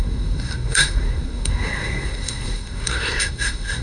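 Small metallic clicks and light scraping from the dust cover hinge rod being worked out of an AR-15 upper receiver, with one sharp click about a second in.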